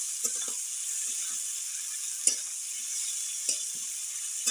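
Sliced mushrooms and onions sizzling in hot oil in a metal kadhai, with a metal spatula stirring and scraping against the pan; its sharp knocks come several times, loudest about two and a half seconds in and at the very end.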